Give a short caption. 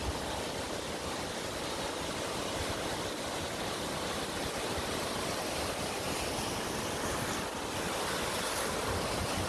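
Ocean surf breaking and washing over the shore and rocks in a steady wash of noise, with wind rumbling on the microphone.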